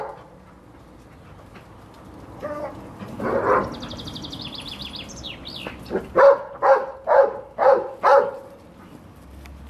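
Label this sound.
dog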